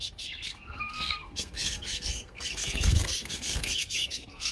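Clicking and rattling of a wire bird cage and its hanging clay pot nest being handled, with a low knock about three seconds in. A few short bird chirps sound over it, one about a second in and another near the end.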